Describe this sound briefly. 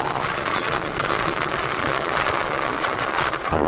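Running noise of a moving passenger train heard from inside the carriage: a steady rush of wheels on rail with no distinct tones.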